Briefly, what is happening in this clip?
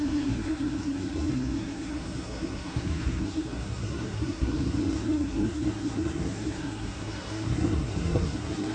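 Jet engines of a Japan Airlines Boeing 737 on landing.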